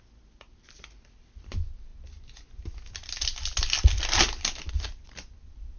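A 2020 Bowman 1st Edition trading-card pack wrapper torn open and crinkled by hand, loudest about three and a half seconds in. A few light clicks of cards being handled come before it.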